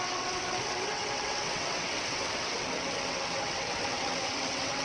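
Traffic on a rain-soaked road: a loud, steady hiss with faint engine hum from passing vehicles.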